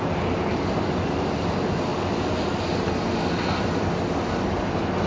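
Steady outdoor harbour ambience: an even hiss and low rumble, with wind on the camcorder microphone.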